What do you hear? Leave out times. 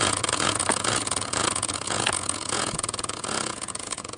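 A hand-spun prize wheel built on an upturned caster wheel, whirring on its axle as it coasts.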